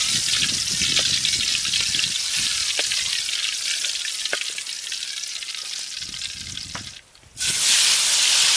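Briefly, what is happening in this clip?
Chicken legs frying in hot oil in a metal wok over a wood fire.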